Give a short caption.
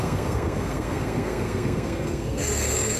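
Diesel engines of large intercity coaches running as the coaches drive past one after another through a bend.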